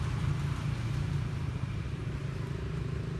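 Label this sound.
vehicle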